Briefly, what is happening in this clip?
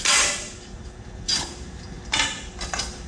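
Soft copper tube rolled back and forth under a work boot on a concrete slab, straightening it: a series of short scraping rolls, about five.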